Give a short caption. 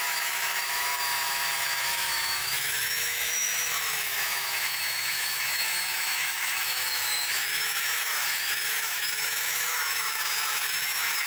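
Electric angle grinder with an abrasive disc grinding into a teak stump. It runs without a break, and its high motor whine dips and recovers in pitch several times as the disc is pressed into the wood.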